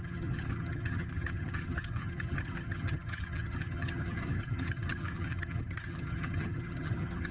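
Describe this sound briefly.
Steady deep rumble of wind and road vibration picked up by a GoPro Hero 2 mounted on the seat post of a moving bicycle, with many small ticks and rattles over it.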